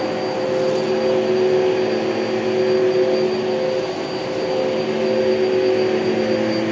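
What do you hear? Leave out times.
Upright commercial vacuum cleaner running on carpet: a steady motor whine whose pitch shifts a little as it is pushed along.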